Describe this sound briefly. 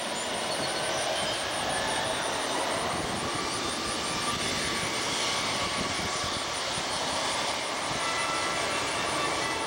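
McDonnell Douglas MD-80 airliner's rear-mounted jet engines at landing and rollout.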